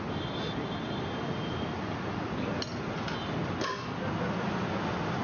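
Steady roadside traffic noise, with two sharp metallic clinks of stainless-steel serving containers and utensils about three and four seconds in.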